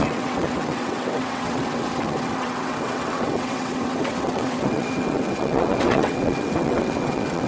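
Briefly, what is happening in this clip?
Steady machinery drone with a constant hum and hiss, like flight-line equipment running.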